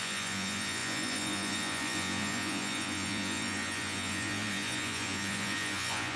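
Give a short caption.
Circular log sliding table saw running and cutting lengthwise through a log: a steady low motor hum under the continuous noise of the blade in the wood.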